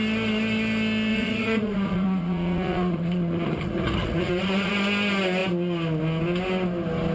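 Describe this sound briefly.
Kia one-make race car's engine heard from inside the cockpit, running hard at mostly steady revs.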